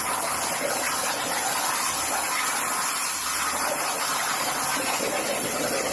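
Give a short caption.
Machine-mounted plasma torch cutting steel plate on a water table: a steady hiss and rush of the plasma arc and its gas jet, with a watery gushing underneath.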